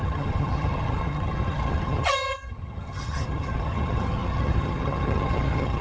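A short air-horn blast about two seconds in, its pitch dropping as it sounds, over a steady heavy low rumble.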